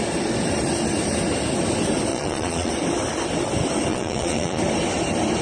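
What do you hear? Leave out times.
Steady jet-engine noise: a loud, even rush with a thin high whine running through it.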